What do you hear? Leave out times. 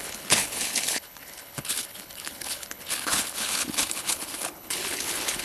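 Dry leaves and twigs rustling and crackling with irregular sharp snaps as someone pulls mushrooms off a rotten log and pushes through forest undergrowth.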